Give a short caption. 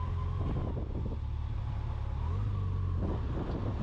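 Strong gusty wind buffeting the microphone of a moving vehicle, a loud, steady low rumble over road and engine noise.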